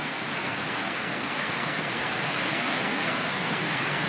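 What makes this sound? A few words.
rain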